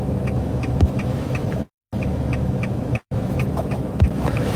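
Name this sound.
turn signal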